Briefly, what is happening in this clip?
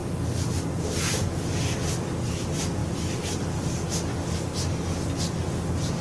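Hands rubbing and kneading over a cotton T-shirt on the back and shoulders during a massage: a string of short, irregular fabric rustles and brushing strokes, over a steady low hum.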